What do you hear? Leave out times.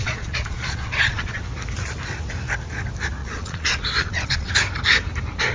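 Miniature schnauzers play-wrestling, a puppy and an adult, with quick panting breaths and many short sharp sounds.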